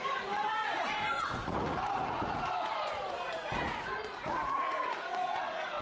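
Crowd shouting and cheering around a wrestling ring, with heavy thuds of bodies slamming onto the ring mat, the first about one and a half seconds in and another near the middle.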